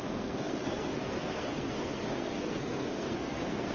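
Steady rushing cabin noise of a C-130 Hercules in flight, from its four turboprop engines and the airflow past the fuselage.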